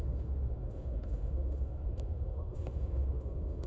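A steady low rumble of background ambience, with a few faint scattered clicks over it.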